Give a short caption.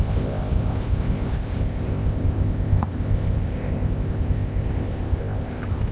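Loud, steady roar of the Rhine Falls' rushing water, mixed with wind buffeting the microphone.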